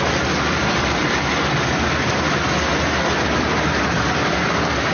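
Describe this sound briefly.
Marble indoor waterfall fountain: water sheeting over stone tiles and splashing into its shallow pool in a steady, even rush.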